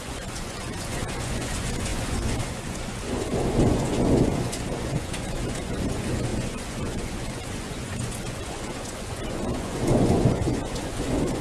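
Steady rain falling, with two low rolls of thunder, one about three and a half seconds in and another near the end.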